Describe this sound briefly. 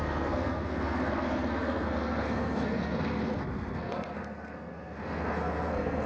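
Sikorsky UH-60 Black Hawk twin-turbine helicopter flying overhead: a loud, steady rotor beat and engine noise whose tone sweeps down and back up as it moves across the sky.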